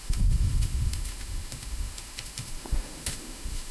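Computer keyboard keys typed in a run of light taps, then a single sharper click about three seconds in, a mouse button pressed.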